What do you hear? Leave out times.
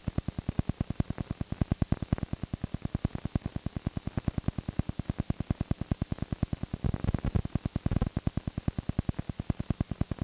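Steady, loud static hiss with a fine, even buzz: noise from a blank stretch of VHS tape with no picture or programme sound.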